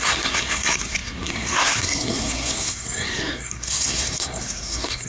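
Scraping and crunching of clay and rock as a crystal pocket is dug out by hand, with small clicks of loose stone. The loudest scrape comes about two seconds in.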